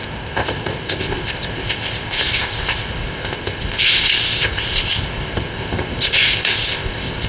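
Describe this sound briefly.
Sheets of paper rustling as they are lifted and turned over by hand on a table, with a few sharper papery flicks.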